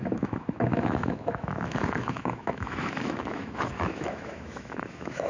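Large plastic toy building blocks being handled on a tabletop: an irregular scatter of light knocks and clicks as blocks are picked up and set against each other.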